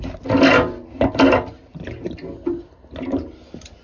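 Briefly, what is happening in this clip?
Grips turning a radiator valve's chrome union nut, metal creaking and rasping in several short strokes as the nut is worked loose.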